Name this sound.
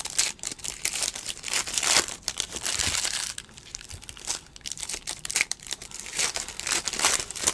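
card pack wrapper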